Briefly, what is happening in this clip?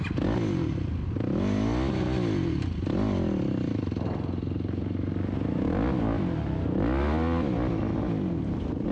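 Single-cylinder sport ATV engine under way, revving up and easing off again and again as it is ridden along a dirt trail, heard from the machine itself.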